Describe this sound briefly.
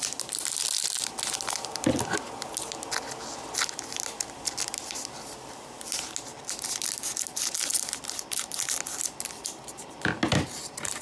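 Foil wrapper of a trading card pack being torn open and crinkled by hand, in bursts of crackling and rustling, with cards shuffling.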